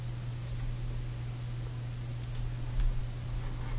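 A few faint computer mouse clicks, scattered through the seconds, over a steady low electrical hum.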